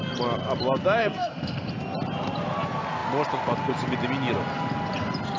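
Basketball game sound in an arena: a ball bouncing on the hardwood court over steady crowd noise, with voices calling out now and then.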